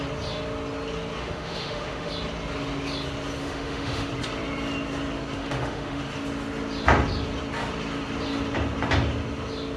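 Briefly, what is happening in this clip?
Metal knocks from a new door skin being pressed into place on a classic Mini Clubman door.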